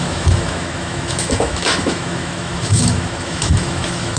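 About five scattered knocks and clicks of handling on a workbench: multimeter test probes being set down and a Samsung air-conditioner inverter circuit board being turned over on the bench mat.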